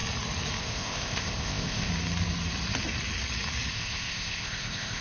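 Scallops searing in ghee in a hot frying pan, giving a steady sizzle, with a small tick about two and a half seconds in as tongs turn them.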